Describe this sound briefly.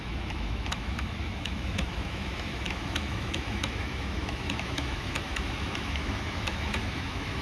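Hornby 00 gauge APT model train running along the track: quick irregular wheel clicks over a low motor hum.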